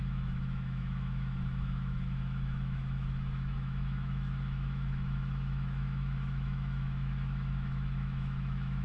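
Ford 460 big-block V8 (7.5 litre) running steadily under a towing load of about 9,000 lb, heard from inside the truck's cab as an even low hum with no change in pitch.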